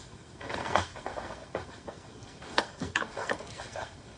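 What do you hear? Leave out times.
Handling noise from a 9mm AR pistol being moved about close to the microphone: light rustling and a few sharp clicks.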